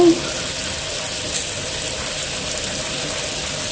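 Pot of chicken and vegetable soup simmering on a gas stove: a faint, steady hiss with a thin steady hum underneath.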